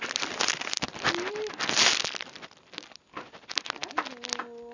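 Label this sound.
plastic bag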